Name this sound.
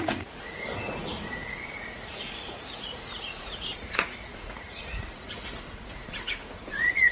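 grill and foil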